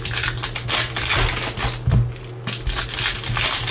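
Foil wrapper of a trading-card pack crinkling in several irregular bursts as hands open it and handle the cards, over a low steady hum.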